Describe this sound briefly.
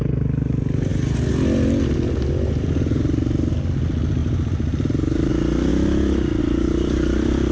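KTM enduro dirt bike's engine running at low revs close to the microphone, its pitch rising and falling in steps with the throttle as the bike crawls over rock.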